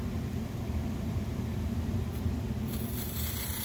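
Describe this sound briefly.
Palmgren variable-speed bench buffer running at about 1800 RPM with a steady hum.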